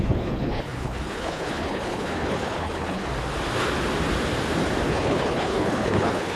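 Ocean surf breaking on a beach, a steady rushing wash with wind on the microphone. A wave crashes loudest about three and a half seconds in.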